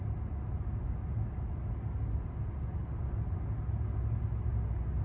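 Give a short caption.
Steady low rumble of a car in motion, road and engine noise heard from inside the cabin.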